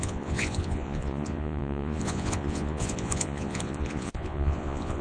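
A metal spoon stirring and scooping a soft, wet mashed food mixture inside a plastic bag: squishing, with irregular small crinkles and clicks from the plastic.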